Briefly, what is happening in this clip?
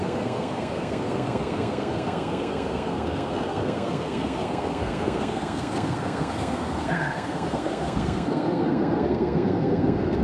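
A small rocky mountain brook running over boulders close at hand.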